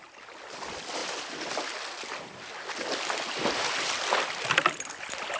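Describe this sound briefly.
River water lapping and splashing against a gravel bank close by, in irregular slaps.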